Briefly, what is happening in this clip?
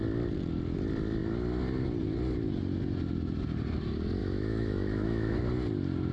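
Pit bike engine under race throttle, heard from the rider's own helmet camera, its pitch rising and falling again and again as the throttle opens and closes.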